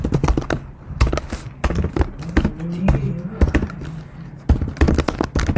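Typing on a computer keyboard: a run of irregular keystrokes, with a cluster of louder clacks about four and a half seconds in.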